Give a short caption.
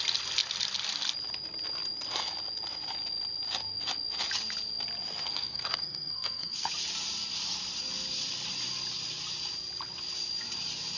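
Water running and splashing in two long spells, with scattered knocks and clatter between them, under a steady high-pitched whine.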